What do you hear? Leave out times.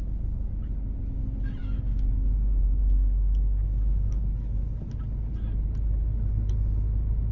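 Scania S500 truck's diesel engine and road noise heard from inside the cab while driving.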